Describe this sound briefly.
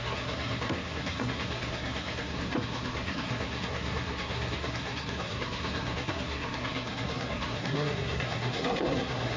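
Steady low hum of running workshop machinery, broken by a few sharp clunks and handling knocks at a grommet press as grommets are set into a floor mat.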